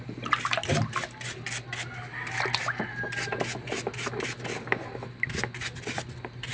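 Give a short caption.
Clams being scrubbed with a plastic brush in a basin of water: scraping brush strokes and sharp clicks of shells knocking, with splashing and dripping water.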